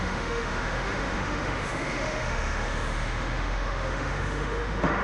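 Steady rumble of an idling engine under a broad noisy hiss, with a brief sharp sound about five seconds in.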